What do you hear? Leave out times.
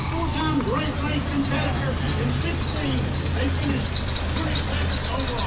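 Huge 900-cubic-inch six-cylinder engine of a 1918 boat-tail race car running slowly at a steady low note, with voices around it.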